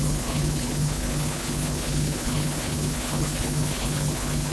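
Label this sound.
film soundtrack noise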